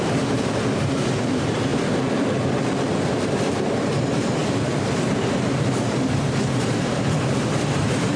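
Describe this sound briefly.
ET22 electric freight locomotive humming as it approaches and passes.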